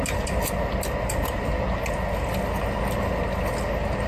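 A few faint clicks and taps of hands handling food in a plastic takeout container, mostly in the first second and a half, over a steady low hum inside a parked car.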